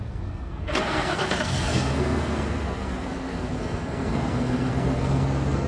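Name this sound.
car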